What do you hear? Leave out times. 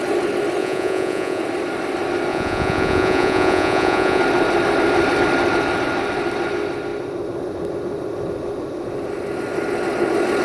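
Diesel-electric locomotive engine running steadily, a Romanian CFR Class 64 (GM-engined rebuild) approaching.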